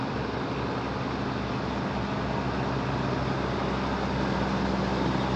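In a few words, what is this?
diesel railcar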